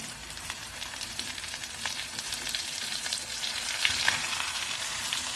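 Egg and onion pakoda batter sizzling and crackling as it shallow-fries in hot oil in a pan. The crackling grows denser and louder about halfway through.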